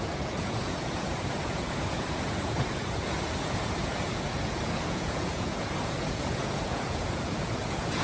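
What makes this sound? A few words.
river rapids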